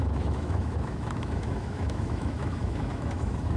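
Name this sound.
rumble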